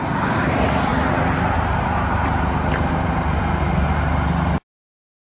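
Flatbed tow truck's engine idling, a steady low rumble under outdoor road noise, with a few light clicks; the sound cuts off abruptly just under five seconds in.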